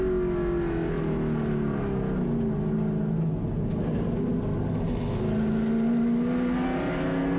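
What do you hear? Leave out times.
Race car engine at full track pace, heard from inside the stripped cockpit. Its pitch climbs steadily under acceleration and drops sharply a few times as the driver shifts or lifts, over a constant rush of road and wind noise.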